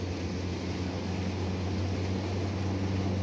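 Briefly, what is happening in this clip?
Peanut thresher running at full work, shaking the soil out from the peanuts: a loud, steady engine hum with a dense rushing clatter of the machine over it.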